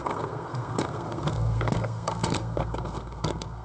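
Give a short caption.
Handling noise from a camera hoisted on a tripod lashed to a stick.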